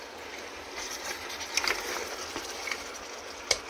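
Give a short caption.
Mutton frying in a pot with a steady sizzle while a spoon stirs it, scraping and clicking against the pot again and again.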